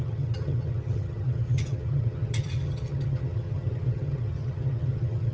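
Steady low rumble of a kitchen range hood fan running over the gas stove, with a few light clinks of a metal spatula on the wok and plate as the fried egg is served.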